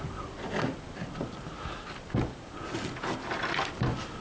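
Handling noise: multimeter test-lead probes and a small battery clicking and knocking against a wooden board. There are a few scattered taps, with the two sharpest about halfway through and just before the end.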